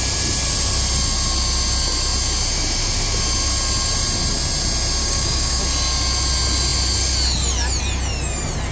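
Small electric fishing reel winding in line with a steady motor whine that slides down in pitch and stops about three-quarters of the way through, as the rig reaches the surface; a short high tone follows near the end, over a steady low rumble.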